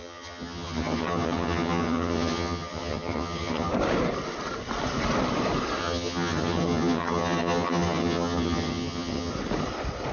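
Mountain bike running down a dirt trail: steady rushing of tyres and wind over the action camera's microphone, with a few sharp knocks and rattles from the bike over bumps. The noise swells about half a second in and fades near the end.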